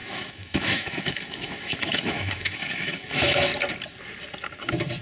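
Scattered light clicks and rustles of hands handling a tractor battery's cables and terminal clamps, with a louder rustle about three and a half seconds in.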